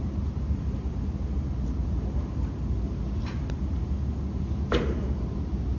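Steady low rumble of the room's background noise, with two faint clicks about three and a half seconds in and a sharper click near five seconds.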